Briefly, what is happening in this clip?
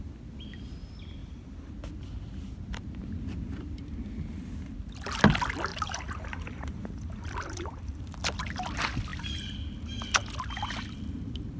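Kayak paddle strokes on calm river water.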